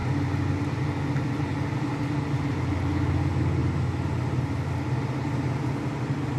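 Steady low droning hum of a running machine or motor, even in level throughout.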